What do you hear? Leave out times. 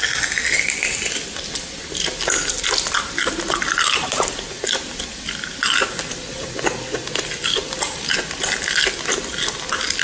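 Someone chewing and biting into steamed snake, a steady run of crisp, irregular crunches.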